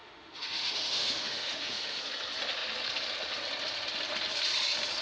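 A semolina-and-potato kachori dropped into hot oil in a kadhai: the oil starts sizzling suddenly about half a second in and keeps frying steadily.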